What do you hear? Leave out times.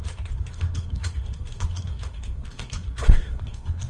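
Computer keyboard keys tapped in quick, irregular strokes as Blender shortcuts are entered, over a low steady hum.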